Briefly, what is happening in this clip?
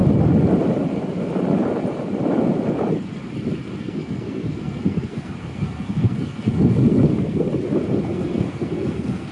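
Wind buffeting the phone's microphone in uneven gusts over the steady rush of river water running across a shallow rapid.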